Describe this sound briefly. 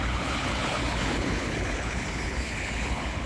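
Road traffic crawling along a snow-covered street.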